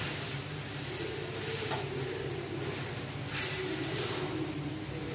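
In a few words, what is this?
spatula stirring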